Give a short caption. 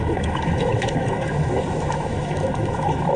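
Scuba diver breathing through a regulator underwater.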